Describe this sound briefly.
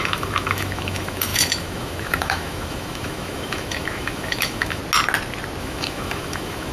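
Ragdoll cat eating dry kibble from a stainless steel bowl: irregular crisp crunches as it bites and chews.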